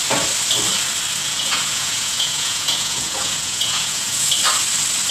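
Turmeric-marinated chicken frying in hot oil in a wok, a steady sizzle, with the spatula scraping and knocking against the wok every half second to a second as it is stirred.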